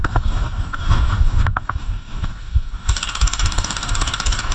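Rumbling wind and handling noise on a body-worn camera's microphone as the wearer moves, with a few sharp clicks. About three seconds in, a rapid, even ticking starts and runs for about two seconds.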